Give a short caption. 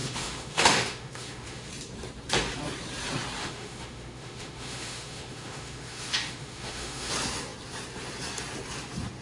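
Roof rack parts being handled and set down: about six sharp knocks and clanks.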